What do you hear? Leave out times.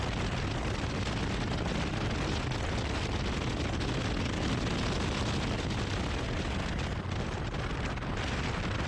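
Zenos E10R's turbocharged four-cylinder engine running hard at track speed, heavily masked by wind buffeting across the open cockpit's camera microphone. The loud, dense noise holds steady throughout.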